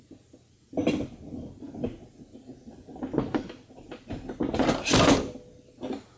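Delta drill press head being lowered and slid down onto its column: a series of metal clunks and scrapes, the loudest about five seconds in, followed by a brief faint ring.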